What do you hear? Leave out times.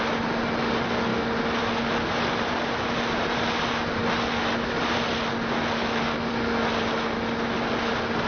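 Beta 1400 model airplane in flight, heard from its onboard camera: loud wind rush over the microphone.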